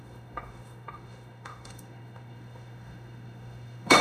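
A wooden spoon tapping lightly against a small nonstick frying pan a few times, knocking out the last toasted cumin seeds, then one loud clunk on the countertop near the end.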